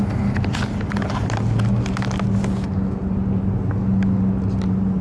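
Plastic dog-treat pouch crinkling and crackling as it is handled, thickest in the first half, over a steady low hum.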